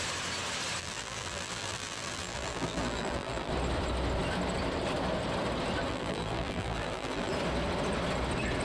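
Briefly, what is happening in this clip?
Chain-driven hay bale elevator running.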